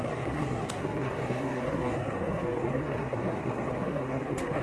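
Steady background noise with a faint low hum, broken by a couple of faint clicks.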